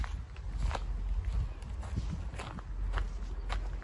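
Footsteps on dry, weedy dirt ground, about two steps a second, over a steady low rumble.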